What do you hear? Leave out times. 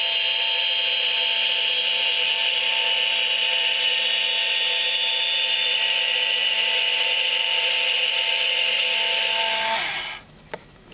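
Haynes 'Build Your Own Jet Engine' model running.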